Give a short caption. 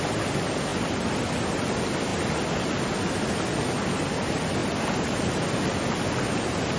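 Waterfall: a steady, unbroken rush of falling water, fullest in the low and middle range, with no separate splashes or changes.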